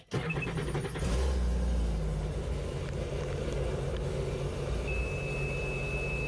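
A 2019 Sea-Doo FishPro's engine is started and idles steadily. About four and a half seconds in, a steady high warning beep sounds for about two seconds: the check-engine alarm, showing that the P2080 exhaust gas temperature sensor fault is still active.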